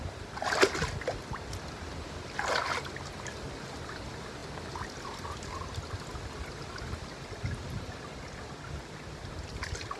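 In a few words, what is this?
water splashing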